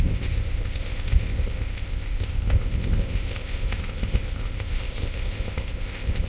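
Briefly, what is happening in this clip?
Wood fire burning in a fireplace: a steady low rumble of flames with an even hiss and scattered small crackles and pops from the burning logs.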